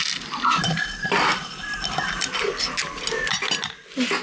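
Irregular metallic clicks and clinks of a hand tool and loose parts on an aluminium scooter cylinder head as the camshaft is being taken out.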